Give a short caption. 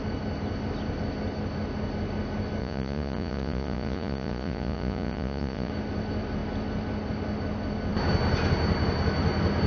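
EMD GP38-2 diesel locomotives running steadily.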